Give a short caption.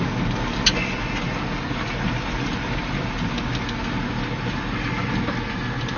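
Steady engine and road running noise heard inside the steering cab of a heavy-haulage bridge-beam jinker on the move.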